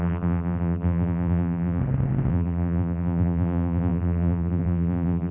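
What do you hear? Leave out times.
Bristol Blenheim bombers' radial engines running in a steady, continuous hum as the planes fly past in formation, heard through the hiss of an old newsreel soundtrack.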